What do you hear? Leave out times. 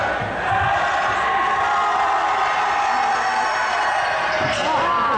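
Basketball game in a gym: the ball bouncing on the hardwood court and sneakers squeaking, over spectators talking and calling out.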